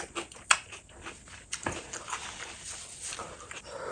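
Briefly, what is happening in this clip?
Close-miked eating sounds: chewing and crunching a mouthful of rice, fish curry and raw cucumber, a dense run of irregular crisp clicks with louder clusters now and then.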